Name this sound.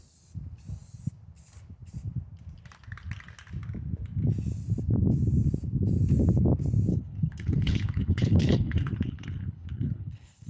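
spray can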